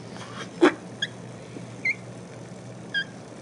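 Rubber balloon squeaking against the glass neck of an Erlenmeyer flask as it is blown into: three short, high squeaks, with a sharp click about half a second in. The balloon hardly inflates, because the air trapped in the flask pushes back.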